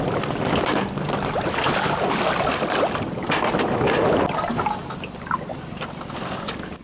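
Water sloshing and slapping against a slow-moving sailboat's hull in a light chop, with irregular splashes that grow quieter near the end.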